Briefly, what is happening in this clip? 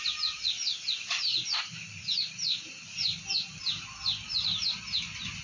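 A hen and a small curly-feathered rooster fighting.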